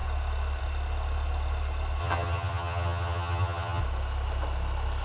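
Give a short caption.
Massey Ferguson MF50E backhoe's Perkins diesel engine running steadily, a constant low rumble with no change in speed.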